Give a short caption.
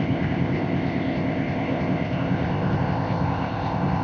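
Motorboat engines running with a steady drone.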